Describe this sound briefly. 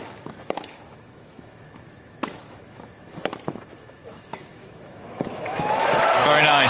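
Tennis rally.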